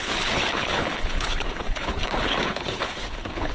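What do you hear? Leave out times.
Camouflage fabric of a Nitehawk pop-up hide rustling in several loud bursts as it is shaken out and springs open into shape. Wind buffets the microphone throughout as a low rumble.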